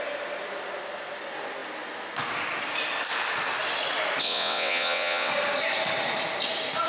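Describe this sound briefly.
Basketball bouncing on an indoor court during live play, with players' voices calling out, echoing in a large gym hall.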